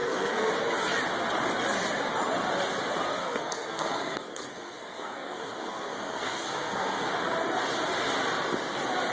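Indoor ice rink hubbub: a steady rushing noise of skate blades on the ice in a large echoing hall, with indistinct voices mixed in. A single sharp click comes about four seconds in, and the noise drops a little quieter for a moment after it.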